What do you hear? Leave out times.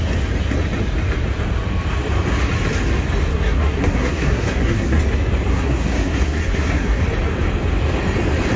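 Norfolk Southern diesel locomotives approach and pass at track speed, their engines drumming low under a steady whine that drops in pitch as they go by, with a short horn note as they pass. The empty trash train's freight cars follow, rolling by with a loud rumble and clickety-clack of wheels over rail joints.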